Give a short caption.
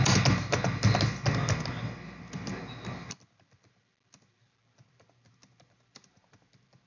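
Computer keyboard typing.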